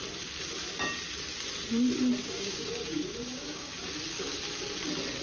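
Shredded cabbage and green capsicum sizzling in a steel kadhai over a gas flame as they are stirred with a perforated steel ladle, with one sharp clink of the ladle on the pan about half a second in. A brief low tone, the loudest sound, comes about one and a half seconds in.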